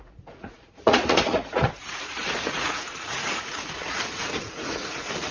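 Tissue paper rustling and crinkling as it is pulled out of a gift bag and unfolded by hand. It starts suddenly about a second in with a few sharp crackles, then goes on as a steady, soft rustle.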